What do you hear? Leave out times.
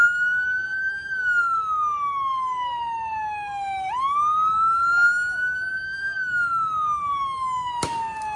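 Police car siren on a slow wail.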